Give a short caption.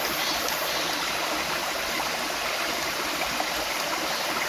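Small mountain stream spilling down a rocky cascade into a pool.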